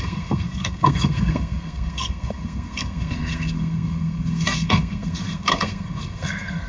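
Light metallic clicks and knocks of rear drum brake shoes and hardware being handled and fitted by hand against the backing plate, with two sharper knocks about four and a half and five and a half seconds in.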